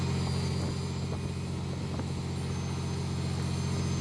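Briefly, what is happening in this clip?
Fishing boat's engine running with a steady low drone.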